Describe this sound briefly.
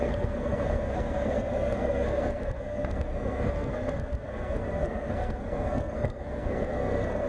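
BMW R 1250 GSA's boxer-twin engine running steadily as the motorcycle rides along at an even pace.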